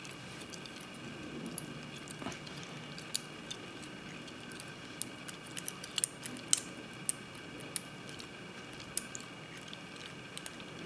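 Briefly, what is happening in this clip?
A lock pick working in the keyway of a brass Slaymaker wafer-tumbler padlock: faint scraping with scattered sharp little metal clicks as the wafers are picked.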